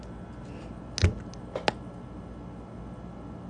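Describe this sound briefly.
NYX lip oil applicator wand worked in and out of its tube, giving short squishy clicks.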